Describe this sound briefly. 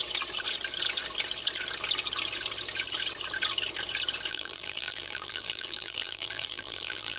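Steady trickling and splashing of aquarium water, a constant hiss with fine drips and crackle in it.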